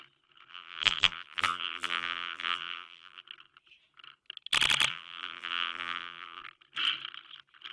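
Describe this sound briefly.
Paintball marker firing.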